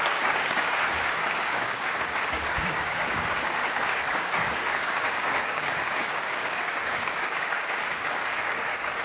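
A large audience applauding steadily, a dense even clapping that eases off a little toward the end.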